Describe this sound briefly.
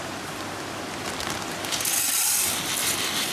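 Camp cookware handled: a wire rack and a metal mess tin clicking and clinking, some strikes ringing briefly.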